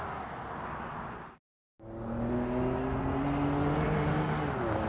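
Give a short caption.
Ford F-150 pickup with a Borla cat-back exhaust accelerating hard past the microphone in two runs, split by a short cut. In each run the engine note climbs, drops at an upshift and climbs again.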